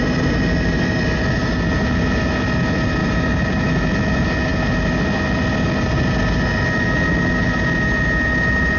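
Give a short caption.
Bell 206L-1 Long Ranger helicopter's turboshaft engine and rotor running steadily: a high turbine whine over dense, unchanging rotor noise.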